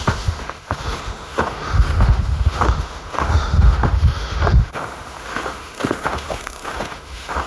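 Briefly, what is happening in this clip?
Footsteps on a rocky, gravelly dirt trail, a scatter of irregular crunches and clicks.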